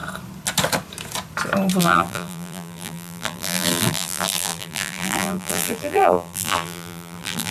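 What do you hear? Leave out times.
Sliding paper trimmer cutting black cardstock.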